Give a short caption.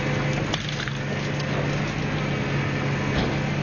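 A crane grapple grabbing and compressing bundles of cut brushwood, the branches cracking and snapping now and then, over the steady hum of the engine driving the crane, with a faint whine.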